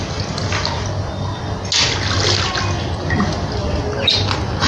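Live mud crabs shifting in a plastic tub: a few sharp clicks and scrapes of shell and legs against one another and the tub, the loudest about two seconds in, over faint background noise.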